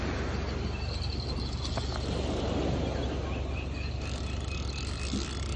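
Spinning reel being cranked as a hooked fish is played on a bent surf rod, giving a faint mechanical ticking over a steady low rumble.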